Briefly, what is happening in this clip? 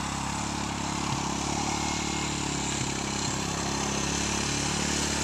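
Small dirt bike engine running as it is ridden around a field.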